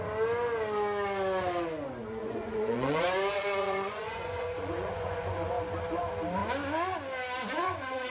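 High-revving single-seater racing car engine being revved, its pitch sweeping down and back up, then a run of short, sharp throttle blips in the second half.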